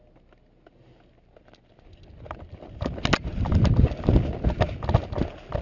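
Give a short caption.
Running footsteps of a person on wet, leaf-littered dirt, heard close up through a head-mounted camera.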